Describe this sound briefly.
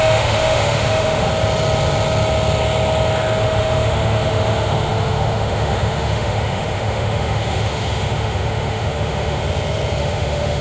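John Deere four-wheel-drive tractor pulling a 48-row corn planter, running steadily with a low rumble and hiss.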